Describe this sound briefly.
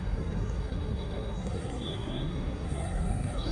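Town street ambience: a steady low rumble of traffic with birds chirping now and then.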